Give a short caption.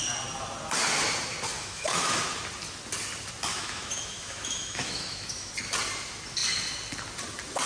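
Badminton rackets striking a shuttlecock in a rally.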